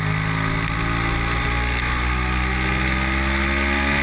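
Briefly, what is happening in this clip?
Racing motorcycle engine at speed, heard from a tail-mounted onboard camera.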